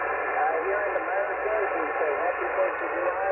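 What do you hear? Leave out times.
Single-sideband HF radio receiving a distant station on the 20-metre band: a weak voice deep in hiss and static, in narrow, thin audio with nothing above about 3 kHz, plus a few faint steady whistles. The signal is fading in and out under poor band conditions.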